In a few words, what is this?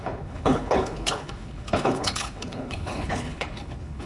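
metal parts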